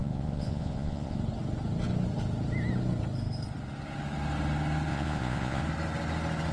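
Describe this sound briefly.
Truck's diesel engine running.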